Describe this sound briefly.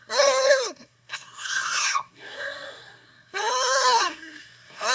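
A baby cooing and babbling.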